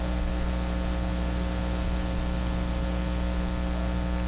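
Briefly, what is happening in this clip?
Steady electrical mains hum with a low, even hiss from the recording's audio chain.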